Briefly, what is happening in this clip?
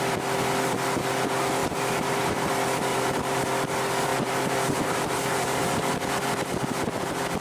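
Honda 50 hp four-stroke outboard motor running steadily with the boat under way, a constant engine tone over a rush of wind and water.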